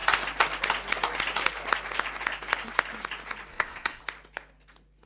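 Audience applauding, the clapping dense at first, then thinning out and dying away over about five seconds.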